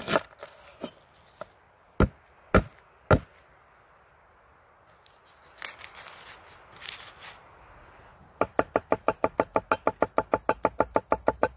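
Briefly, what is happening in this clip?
Knife chopping food on a wooden cutting board. It starts with a few single cuts.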